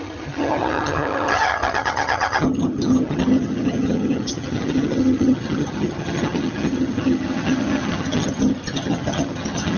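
Sport motorcycle engine being started: the electric starter cranks it in quick, even pulses for about a second, and it catches about two seconds in. It then settles into a steady idle.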